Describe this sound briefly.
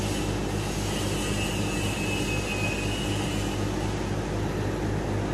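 Mobile crane's engine running steadily under load while it lifts a 15-ton steel A-frame.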